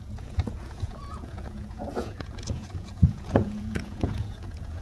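Toy poodle puppy tugging at and chewing a fabric camera strap: scattered soft knocks, clicks and rustles of the strap, teeth and paws on a quilted mat, with a couple of sharper knocks a little past the middle.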